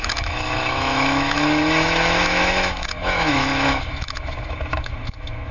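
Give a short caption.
MINI Cooper R56 fitted with a John Cooper Works exhaust, heard at its twin centre tailpipes while driving.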